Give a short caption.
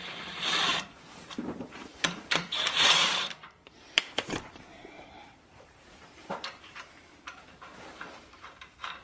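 Scattered metallic clinks and clicks of bolts, nuts and washers being handled and fitted by hand against a steel tractor grill-guard mount.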